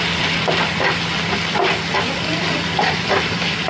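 Plastic slotted spatula stirring and scraping fried onion masala around a nonstick frying pan, in about eight short, irregular strokes over a faint sizzle of frying.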